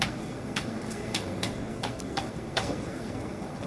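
Dry-erase marker tapping and scratching on a whiteboard, a string of short, irregularly spaced clicks and strokes as numbers are written out.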